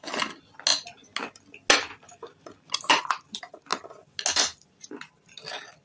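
Metal spoon clinking and scraping in a stainless steel bowl of thick red paste, a dozen or so irregular sharp clinks.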